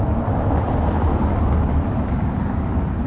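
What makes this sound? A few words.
vehicle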